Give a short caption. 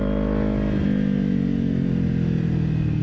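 Kawasaki Ninja 400's parallel-twin engine at speed, its pitch climbing as the throttle is opened and dropping at each gear change and corner entry, several times over.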